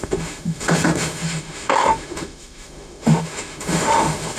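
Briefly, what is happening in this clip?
Large clear plastic jar and its lid being handled and knocked.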